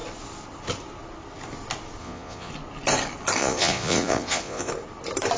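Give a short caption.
Kitchenware being handled in a small room.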